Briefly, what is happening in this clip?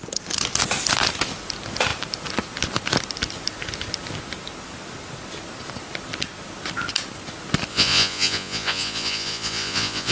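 Maltese puppy's claws clicking and scratching on a tile floor and scrabbling at a fleece dog bed, a scatter of small sharp clicks and scratches.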